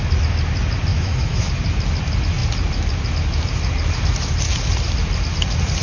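Outdoor forest ambience: insects chirping in a fast, even pulse over a thin, steady high whine, with a steady low rumble underneath and a few faint clicks.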